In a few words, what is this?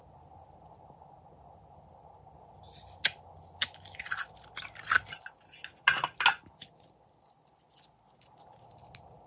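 slime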